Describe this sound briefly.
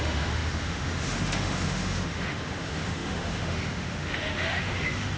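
A slow convoy of old military jeeps and a Land Rover driving past at low speed, their engine noise swelling and fading as each vehicle goes by. Voices of onlookers along the road are heard under it.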